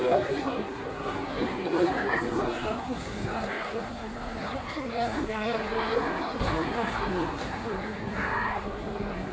FuJia St., Shanghai - Market
Walking through the streets in traditional markets, Binaural recording, Zoom H6+ Soundman OKM II
Huangpu, Shanghai, China, 29 November 2013